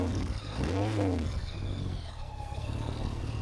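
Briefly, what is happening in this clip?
Honda Valkyrie's flat-six engine idling steadily.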